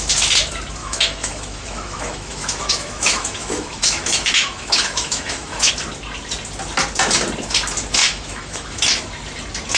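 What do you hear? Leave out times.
Water splashing and pattering in irregular bursts.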